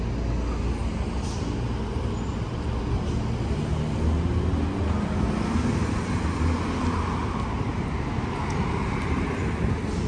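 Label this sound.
vehicle engine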